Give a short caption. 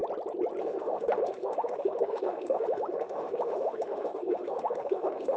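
Steady bubbling water, a dense, unbroken stream of small bubbles popping, with no change in pace or level.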